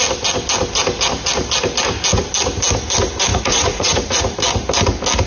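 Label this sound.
ratchet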